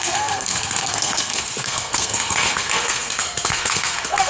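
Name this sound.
paintball gun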